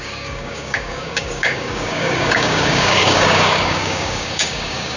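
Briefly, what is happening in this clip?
Steel hand tools, a metal rod and a spanner, clinking and scraping against a motorcycle's clutch hub as they are set in place. There are about five sharp metallic clinks.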